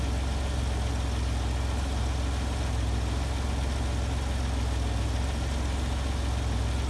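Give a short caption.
Citroën XM engine idling steadily, with no pressure-regulator click through the whole stretch. The hydraulic regulator is holding pressure for a long interval on a freshly replaced main accumulator sphere, the sign of a healthy sphere.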